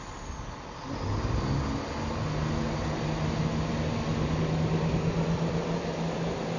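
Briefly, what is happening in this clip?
A pair of British Rail Class 47 diesel locomotives, each with a Sulzer twelve-cylinder engine, working flat out at the head and tail of a passenger train as they start the steep climb of the Lickey Incline.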